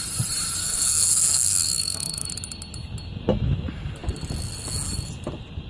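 Fishing reel's drag giving line as a big hooked fish runs: a high, ratcheting whir that breaks briefly a little after one and a half seconds in, resumes, and stops about four and a half seconds in. A few low handling thumps in the middle.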